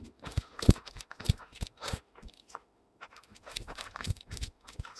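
Footsteps crunching on a rough hiking trail: irregular crunches with dull thuds, several a second, louder in the middle of the stretch.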